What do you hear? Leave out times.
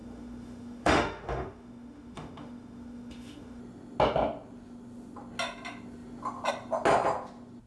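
Kitchenware being handled.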